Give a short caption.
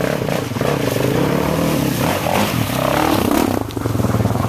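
Trail motorcycle engine running as the bike comes down to a river ford.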